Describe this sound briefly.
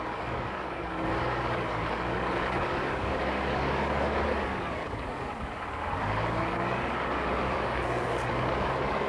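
A wheeled loader's diesel engine working under load on a silage clamp, its pitch rising and falling as the revs change.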